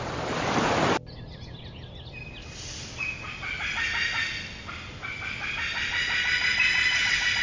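Surf and wind on a beach, cut off abruptly about half a second in. Then quieter outdoor sound of chickens clucking and birds chirping, with many short calls.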